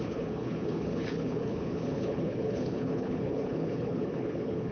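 Steady hum of a running machine in the workshop, with a couple of faint light clicks.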